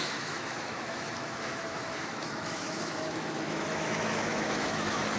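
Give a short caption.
Roadside street noise.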